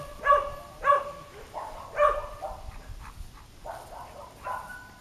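Dog barking and yipping: a string of short, high barks about half a second apart, growing fainter after about two seconds.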